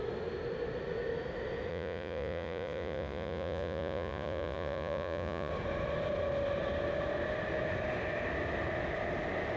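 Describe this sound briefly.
Minatomirai Railway Y500 series electric train running through a tunnel, heard from inside the car.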